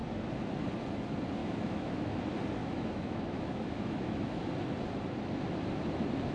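Steady, even road noise inside the cab of a Hino heavy truck driving in heavy rain: engine, tyres on the wet road and rain on the cab blending into one noise.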